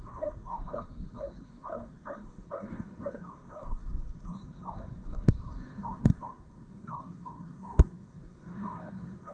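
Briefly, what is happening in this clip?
A pack of hunting hounds baying in the distance.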